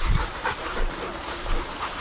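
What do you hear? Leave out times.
Pointing Labrador retriever panting hard as it hunts.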